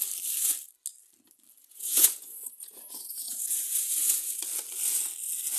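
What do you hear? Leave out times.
Plastic bag crinkling and rustling in irregular bursts as it is pulled off a new induction cooktop.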